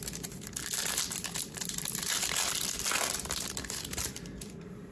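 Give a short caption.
Wrapper of a baseball card pack being torn open and crinkled in the hands.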